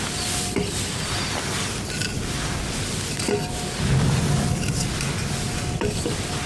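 Full aluminium beer cans set down one after another on a wooden plank: three sharp knocks, each with a short ring, about two and a half seconds apart.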